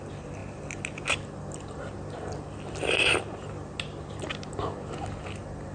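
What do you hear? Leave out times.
A person eating ripe mango slices, biting the flesh off the skin.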